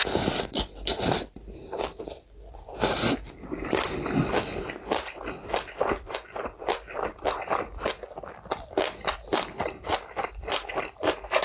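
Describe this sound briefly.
Close-miked chewing of a mouthful of chicken mayo rice and green onion kimchi: a steady run of short, sharp clicks and smacks from the mouth.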